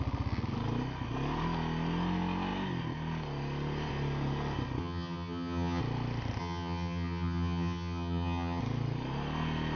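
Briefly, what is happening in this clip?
Honda FourTrax ATV's four-stroke engine running while riding a rough trail, its note rising and falling over and over as the throttle is opened and eased.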